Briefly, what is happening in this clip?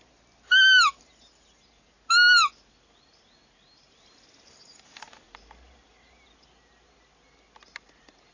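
Roe deer call blown by hand, three short squeaky notes imitating a doe's fiep to lure a roe buck in the rut. Each note rises and falls in pitch.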